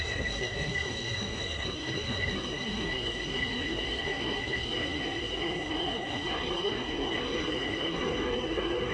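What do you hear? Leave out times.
Bombardier metro train pulling out of the station. A high steady whine from the standing train gives way to its traction motors whining upward in pitch as it accelerates, over the rumble of its wheels on the rails.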